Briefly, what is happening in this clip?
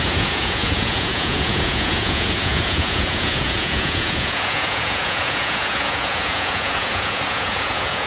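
Waterfall pouring onto rocks: a loud, steady rush of falling and splashing water.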